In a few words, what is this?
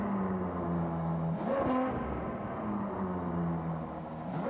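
car engine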